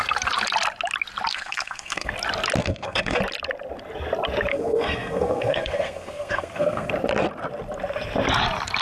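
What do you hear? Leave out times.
Pool water splashing and sloshing around a swimmer and a swamped cardboard boat.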